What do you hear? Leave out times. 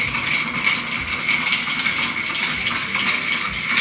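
Ice cubes clinking and rattling against the inside of a glass mixing glass as a bar spoon stirs them round, a steady stream of small clicks. A faint steady high whine sits underneath.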